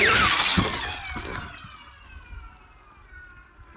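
Electric Motion electric trials bike's motor whining under load on a rocky climb. The whine is high and falls in pitch as it fades away over the first two seconds, with a single thump about a second in.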